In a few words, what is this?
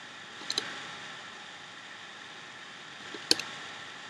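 loom bands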